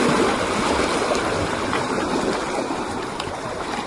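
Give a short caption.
Sea waves surging and breaking against rocks.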